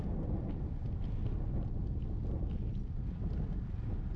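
Wind buffeting the microphone of a camera on a moving bicycle, a steady low rumble, with a few faint light ticks scattered through it.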